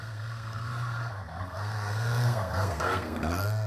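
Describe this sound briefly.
Yamaha Big Wheel 80's small two-stroke engine revving unevenly up and down as the bike is ridden through snow, the pitch wavering with the throttle.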